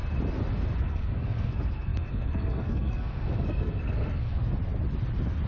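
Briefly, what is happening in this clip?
Wind buffeting the microphone.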